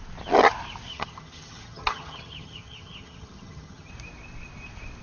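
Outer bract being snapped and peeled off a banana blossom: a crisp crack about half a second in and a lighter one near two seconds. In the background a bird calls: a quick run of high chirps, then a single held high note.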